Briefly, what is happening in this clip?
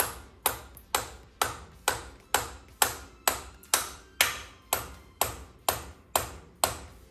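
Hammer tapping a kingpin down through the spindle into the I-beam axle.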